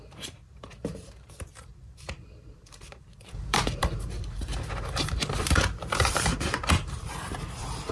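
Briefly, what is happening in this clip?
Cardboard and paper packaging being handled: inner lids and inserts lifted and slid out, with rustling, scraping and scattered taps and clicks.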